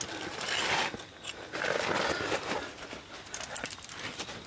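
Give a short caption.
A rock climber's hands and shoes scraping and scuffing on the rock of a crack, with clothing rustling.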